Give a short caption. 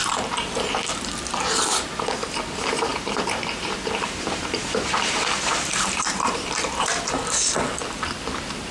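Close-miked eating.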